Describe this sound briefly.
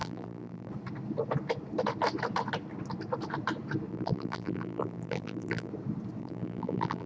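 Computer keyboard being typed on, in several short bursts of keystrokes with brief pauses between them.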